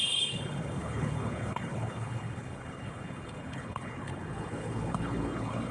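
Curved butcher's knife striking a wooden chopping block as chicken is cut: three sharp knocks about a second or two apart, over a steady hum of road traffic. It opens with a short, shrill beep lasting half a second, the loudest sound.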